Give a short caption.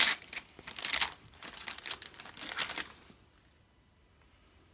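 Gift wrapping paper being torn and crinkled by hand as a present is unwrapped.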